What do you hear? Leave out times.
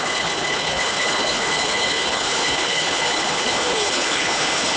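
Southern Class 377 Electrostar electric train moving along the platform.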